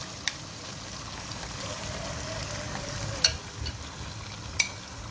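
Beef pieces frying in a pan of masala with a steady sizzle as a spatula stirs, clicking against the pan four times.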